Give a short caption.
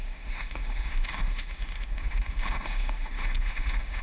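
Handling noise on a helmet-mounted action camera close to a climbing wall.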